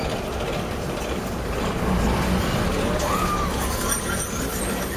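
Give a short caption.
Steady engine rumble and road noise of a taxi driving through town traffic, heard from inside the car.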